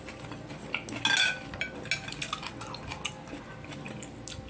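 Chopsticks lightly tapping and clicking against a plate, with a brighter clatter about one and a half seconds in as they are handled and laid down.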